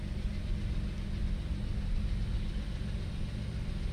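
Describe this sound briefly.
Diesel locomotive of an approaching CSX freight train running steadily, a low engine sound that holds level.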